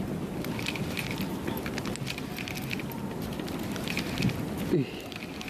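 Spinning reel being wound in against a heavy load on the line, its faint irregular ticking over steady wind and water noise; a short exclamation near the end.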